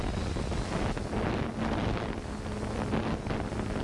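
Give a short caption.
3DR Solo quadcopter's motors and propellers running steadily, with a low hum that fades in and out and a faint high whine. Wind rushes over the microphone of the camera slung beneath the drone.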